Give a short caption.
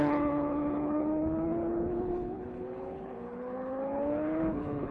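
Sport motorcycle engine held at high revs, its pitch wavering up and down.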